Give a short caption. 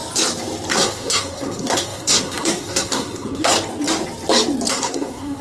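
Mashing the softened pav bhaji vegetables (potatoes, peas, carrots) in a metal kadhai with a metal utensil.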